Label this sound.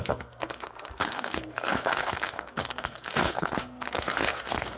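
foil wrapper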